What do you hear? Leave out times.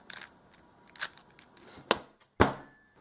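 GAN356 Air plastic 3x3x3 speedcube being turned by hand: scattered clicks and clacks as its layers turn and snap into place.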